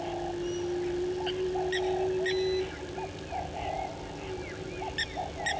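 Several wild birds calling in bushveld: a low call repeated about once a second, short whistled notes and sharp high chips. A steady low drone runs under them for the first three seconds, then stops.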